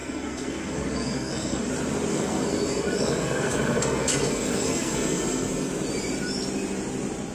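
A passing vehicle: a steady rumbling that swells toward the middle and eases off, with a single sharp click about halfway through and faint high chirps over it.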